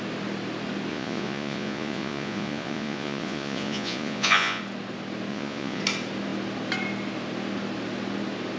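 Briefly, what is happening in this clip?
Steady machine hum, like a running shop fan, with a few light clinks as abrasive cutoff discs are handled and set down on a steel table.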